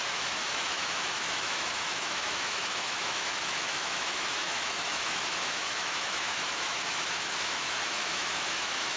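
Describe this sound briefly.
Steady rain falling on garden vine leaves: an even hiss with no separate drops or thunder standing out.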